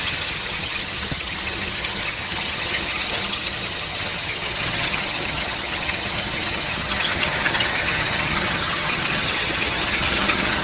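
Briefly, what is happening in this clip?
Thin strips of raw beef sizzling in hot oil in a stainless steel pot as they are dropped in to brown.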